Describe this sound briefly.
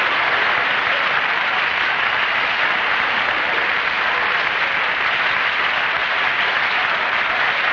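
Studio audience applauding, a long steady round of clapping.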